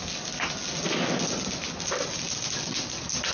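A little cooking oil heating in a frying pan on a charcoal stove, with faint sizzling and scattered small crackles. One louder knock comes near the end.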